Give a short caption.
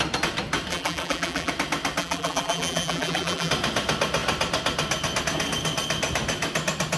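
Indeco hydraulic breaker on a Case excavator hammering rapidly and without let-up into rubble and masonry.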